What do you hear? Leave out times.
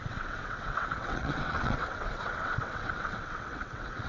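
Bicycle tyres rolling over packed snow and ice.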